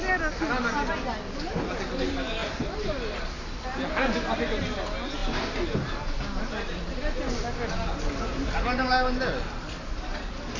paris, noisiel, indoor food market
indoor food market in the evening
international city scapes - social ambiences and topographic field recordings
Noisiel, France